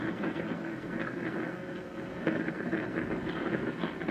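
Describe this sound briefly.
Citroën C2 VTS rally car's 1.6-litre four-cylinder petrol engine running hard, heard from inside the stripped cabin. Tyre and gravel noise from the loose road surface runs under it, with many short rattles and hits.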